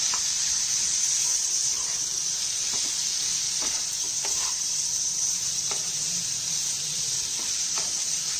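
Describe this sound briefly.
Mutton liver pieces frying in oil with an onion masala in a non-stick kadai, sizzling steadily, while a wooden spatula stirs them and knocks and scrapes against the pan now and then.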